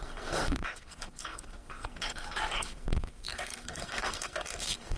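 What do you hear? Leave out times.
Rapid, irregular clicks, knocks and scrapes of a hand wrench working the joint bolts of an aluminium 80/20 extrusion frame, sharpest knocks a few times through the stretch.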